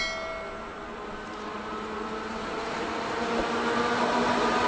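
MÁV class V43 electric locomotive hauling passenger coaches along the platform, its running noise and steady hum growing louder as it draws near.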